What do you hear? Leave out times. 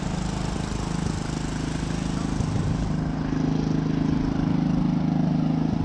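An engine running steadily at an even pitch.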